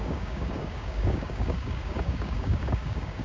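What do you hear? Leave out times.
Steady low rumble of motor vehicles on a highway, broken by irregular short knocks.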